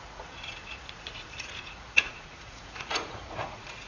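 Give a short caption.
Metal parts being handled at a workbench: irregular clanks and clicks, with a few brief metallic rings, as a fuel sending unit fitted with a new electric fuel pump is moved and clamped in a bench vise.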